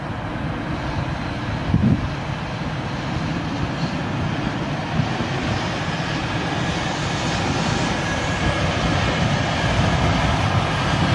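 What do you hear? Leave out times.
Long freight train of container wagons hauled by an EF65 electric locomotive rolling across a concrete railway viaduct.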